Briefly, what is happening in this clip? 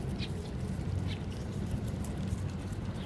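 A Shiba Inu biting and chewing grass, heard as scattered small crunching clicks, over a steady low background rumble.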